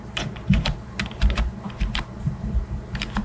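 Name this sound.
computer keyboard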